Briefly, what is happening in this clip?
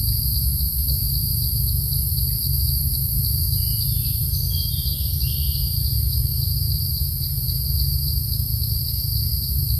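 Steady, high-pitched drone of an insect chorus in forest, over a low rumble, with a few short chirps now and then.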